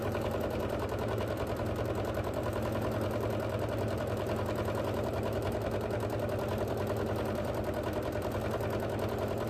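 Domestic sewing machine running steadily at speed for free-motion quilting, its needle stitching through a cotton-and-batting quilt sandwich under a darning foot in a fast, even clatter.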